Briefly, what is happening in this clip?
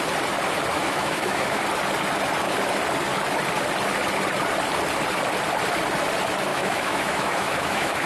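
Small rocky stream running steadily, water pouring and splashing through a narrow gap between boulders.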